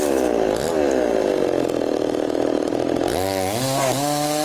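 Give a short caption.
Two-stroke chainsaw running, revved up and down again and again, with long stretches held at high speed.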